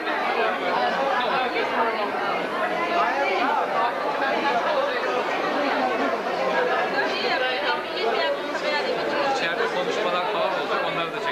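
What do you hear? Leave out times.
Crowd chatter: many people talking at once in overlapping conversations, a steady hubbub with no breaks.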